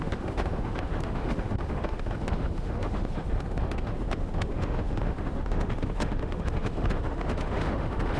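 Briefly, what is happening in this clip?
Passenger train running at speed, heard from on board: steady rushing wind on the microphone over the rumble and rapid clatter of the wheels on the track.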